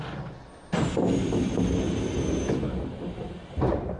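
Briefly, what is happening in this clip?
Sliding passenger doors of a Tokyo Metro 16000-series train working at a station stop.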